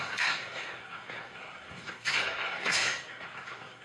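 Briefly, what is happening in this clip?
A ball rattling and rolling inside a plastic ring-track cat toy as kittens bat at it, in irregular bursts of clattering with sharp plastic clacks.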